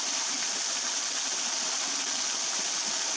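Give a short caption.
Small waterfall pouring off a rock overhang in thin streams and drops, splashing steadily onto wet ground and a shallow pool below.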